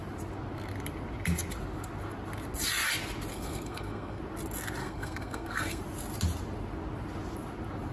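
A plastic peanut butter jar is opened: a few clicks and scrapes as the screw lid is twisted off, then the inner seal is peeled away from the rim with a short, loud ripping tear about two and a half seconds in, followed by softer rasps and a click.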